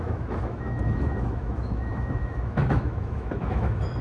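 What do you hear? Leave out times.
Tokyu new 5000 series electric train running, heard from just behind the driver's cab.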